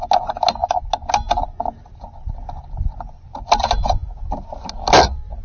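Clicks, knocks and rattles of an air rifle and gear being carried and handled, with one loud thump about five seconds in.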